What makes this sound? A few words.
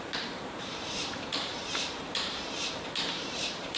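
grease gun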